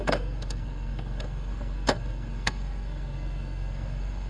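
Metal clicks and clinks of a ring spanner and brake line fittings being handled on a brake master cylinder: a short rattle near the start, a sharp clink about two seconds in and a lighter one just after, over a steady low hum.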